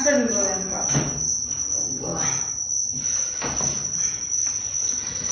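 A cricket trilling steadily on a single high pitch without a break.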